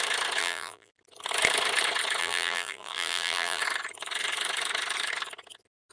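Sewing machine stitching through layered fabric, faint, in four short runs with brief pauses between them.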